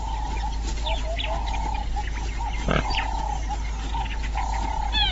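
Wild birds chirping and calling, many short rising and falling calls over a steady background chorus.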